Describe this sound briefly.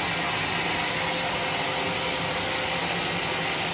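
Homemade horizontal band sawmill running, its steel band blade cutting lengthwise through coconut palm logs with a steady, even hissing rasp.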